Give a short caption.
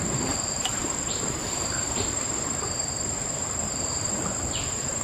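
Insects calling: one high, unbroken trill.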